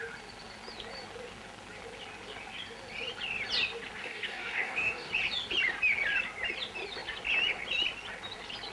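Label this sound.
birds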